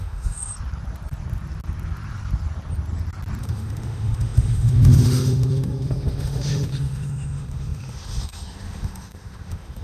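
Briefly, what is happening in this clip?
Road traffic passing in waves of low rumble.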